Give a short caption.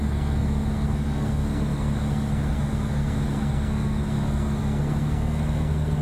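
Piper PA-28 single-engine light aircraft's engine and propeller drone, heard inside the cabin in cruise flight.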